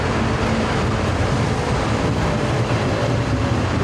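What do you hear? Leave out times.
Steady city street traffic noise, a continuous rumble with no distinct events.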